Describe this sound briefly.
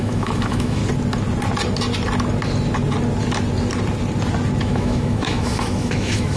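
Small clicks and scrapes of a USB cable being handled and plugged into a plastic car humidifier's USB charging port.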